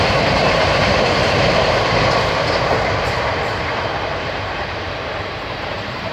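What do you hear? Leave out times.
Renfe electric passenger train running along the track.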